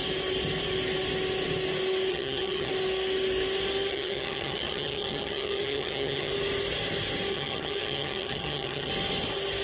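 Electric hand mixer running steadily, its beaters whipping cream, with a constant motor whine.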